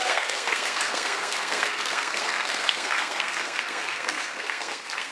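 Audience applauding, a dense patter of many hands clapping, easing off near the end.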